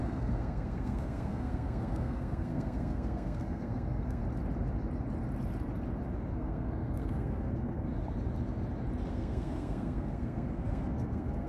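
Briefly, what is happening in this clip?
Marine diesel engines running with a steady low rumble, unchanging in level.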